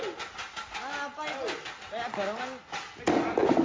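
Onlookers' voices: short called-out exclamations with gliding pitch, then a louder, noisier burst of voices about three seconds in.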